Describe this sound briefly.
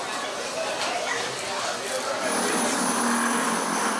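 Busy crowd of shoppers talking, a steady murmur of many voices.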